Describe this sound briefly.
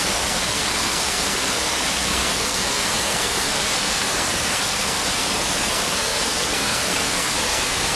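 Waterfall pouring over a low stone dam, with water rushing over rocky riffles below: a steady, even rush.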